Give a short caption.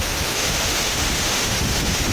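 Saluopa waterfall, a steady, loud rush of falling water with no break.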